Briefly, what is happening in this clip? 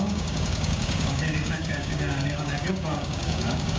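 Dnepr sidecar motorcycle's flat-twin (boxer) engine idling steadily, with voices talking over it.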